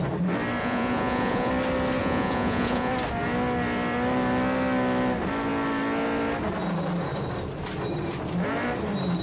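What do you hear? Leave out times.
Rally car's engine at high revs on a special stage, heard from inside the car.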